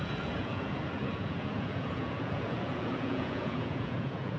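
Street traffic: a coach bus's engine running as it pulls away, mixed with motorcycles and other traffic, a steady rumble that drops out abruptly just before the end.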